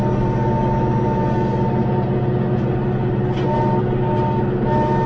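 Branson 5520CH tractor's diesel engine running steadily under load, driving a rotary cutter (brush hog) through tall grass and brush. A thin whine cuts in and out over the steady engine sound.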